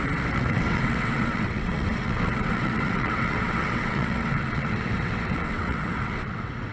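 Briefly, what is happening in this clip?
Motorcycle ridden at highway speed: the engine runs under heavy wind rush on the microphone, its note drifting up and down with the throttle.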